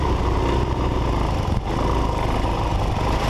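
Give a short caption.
Single-cylinder enduro motorcycle engine running steadily as the bike rides over gravel, picked up by a helmet-mounted camera.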